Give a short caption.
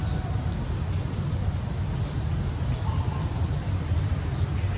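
Insects trilling in a steady high-pitched chorus, with stretches where the trill pulses rapidly, over a steady low rumble.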